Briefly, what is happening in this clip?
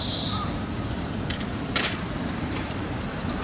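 Outdoor pond-side ambience.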